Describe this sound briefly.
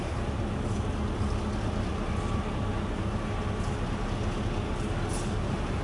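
Diesel locomotive engine running as the locomotive rolls slowly toward the listener over rough, poorly maintained track.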